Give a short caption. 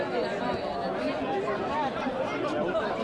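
Crowd chatter at a rugby match: many voices talking and calling out over one another, with no single voice standing out.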